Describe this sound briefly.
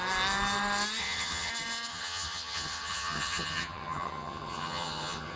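Radio-controlled speedboat's motor running flat out.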